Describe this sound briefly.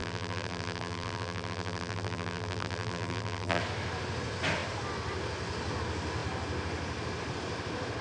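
V200 twin-engine diesel-hydraulic locomotive running slowly with a steady low engine hum.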